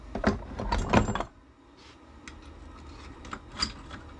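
Metal tools and parts clinking and rattling as they are handled at a workbench: a burst of clatter about half a second in lasting roughly a second, then a few light ticks.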